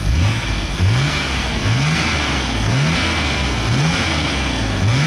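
Healthy Nissan RB26 twin-turbo straight-six idling and blipped by hand at the throttle six times, about once a second. Each rev rises quickly and falls back to idle. The engine follows the throttle cleanly with no clatter, the sound of a sound engine.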